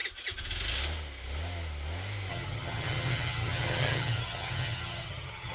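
Small Chinese moped engine cranked on the electric starter, catching within about a second, then running and revving up and down about once a second on the throttle. This is its first start after bad old petrol was cleared out and the carburetor cleaned.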